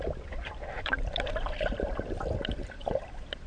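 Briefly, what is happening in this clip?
Pool water splashing and sloshing around a camera at the waterline as a yellow Labrador retriever paddles past, with scattered sharper splashes. Later the sound turns muffled, with a low steady rumble and gurgling as the camera is underwater.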